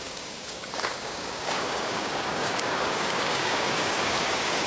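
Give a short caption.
Small surf breaking and washing up a sandy beach in a steady, hissing rush of foam.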